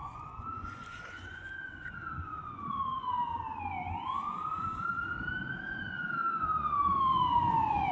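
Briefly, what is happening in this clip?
Fire truck sirens.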